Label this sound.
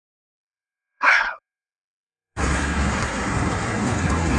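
room ambience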